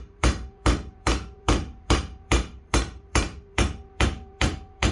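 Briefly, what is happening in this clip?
Steel hammer striking a heated steel rod clamped in a bench vise, bending it to an angle.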